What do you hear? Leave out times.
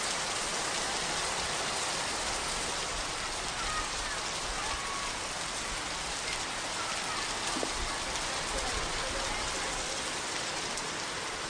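Steady rain falling, an even hiss of drops on a surface, with a few faint low rumbles now and then.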